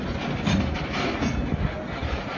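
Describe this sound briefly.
Freight train of gondola cars rolling slowly past, with wheels clacking over the rail joints and irregular metallic knocks and clanks from the cars.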